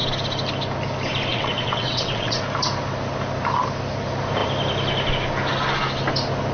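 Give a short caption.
Birds chirping in short trills.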